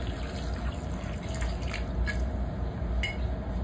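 Vinegar poured in a thin stream into a pan over raw chicken feet, steadily trickling and splashing.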